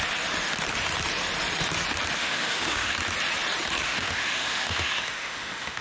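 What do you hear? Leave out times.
HO-scale E5 series shinkansen model running on its track, a steady rolling hiss of wheels on rail with many light clicks.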